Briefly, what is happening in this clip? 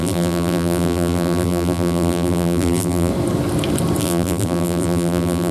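Cats chewing dry kibble and meat, with scattered small crunching clicks, over a steady low mechanical hum.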